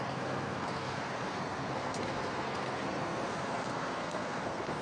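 Steady city traffic noise, an even hum of road traffic with a few faint clicks.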